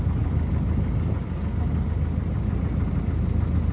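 A passenger boat's engine running steadily with a deep, even hum, over the rush of water foaming past the hull.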